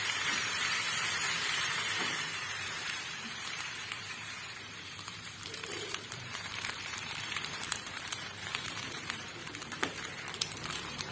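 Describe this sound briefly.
Boiled macaroni frying and sizzling in a non-stick pan while a spatula stirs it through, with a steady hiss.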